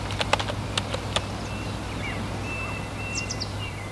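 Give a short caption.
Wild birds calling.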